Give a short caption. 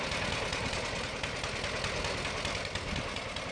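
John Deere B tractor's two-cylinder engine running with a steady train of evenly spaced exhaust pops while the tractor is driven about.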